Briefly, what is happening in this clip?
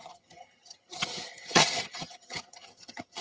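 Packaging being handled and opened: an irregular run of clicks, scrapes and rustles.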